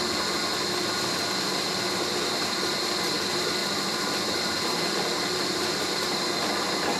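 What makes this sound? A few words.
drill press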